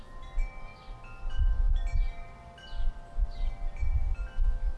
los angeles, 2008, windchimes, invisisci